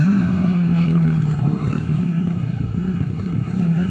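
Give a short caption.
Small pit bike engine revving under throttle during a wheelie.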